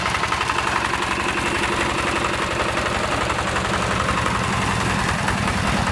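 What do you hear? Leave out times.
Yanmar TF85 single-cylinder diesel engine of a two-wheel hand tractor running steadily while the tractor works through paddy mud.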